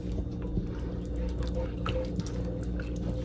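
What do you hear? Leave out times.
Silicone spatula stirring and scraping mushrooms in broth in a cast iron skillet, deglazing the pan and lifting the browned bits off the bottom: faint, irregular wet scrapes and small clicks over a low steady hum.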